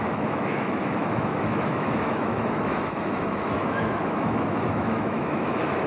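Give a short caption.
Steady, even rushing noise of a vehicle in motion, with no clear engine note.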